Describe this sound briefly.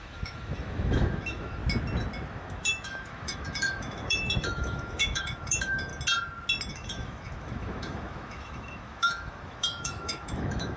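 Wind chimes ringing irregularly at a few fixed pitches as gusts stir them, with storm wind buffeting the microphone in surges.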